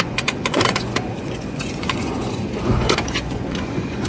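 Metal buckle and latch hardware clinking and clicking against plastic as a car seat's connector is fished for between the back-seat cushions. There is a run of quick clinks in the first second and a few more about three seconds in.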